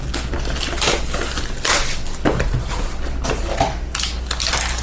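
Plastic wrapping being crinkled and torn by hand as a sealed trading card box is opened. The rustles and crackles come irregularly, with a sharper crackle about two seconds in and a quick run of them near the end.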